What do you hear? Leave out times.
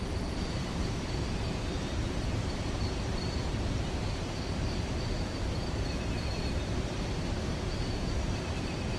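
Steady rush of running water from a rainforest river or waterfall, with thin high-pitched insect calls held steadily above it.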